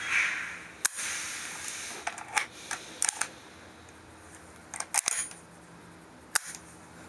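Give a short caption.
Sharp metallic clicks and clacks of a Remington Model 11 (Browning Auto-5 type) semi-automatic 12-gauge shotgun's action being worked by hand in a dry function test after reassembly. Single clacks come at uneven intervals.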